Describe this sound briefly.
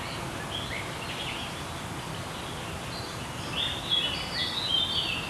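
Small songbirds chirping and twittering in woodland.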